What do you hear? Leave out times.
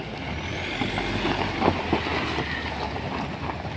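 A Mahindra Scorpio SUV drives slowly past close by over loose rock and gravel.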